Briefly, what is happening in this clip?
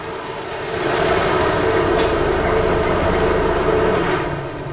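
A car driving by.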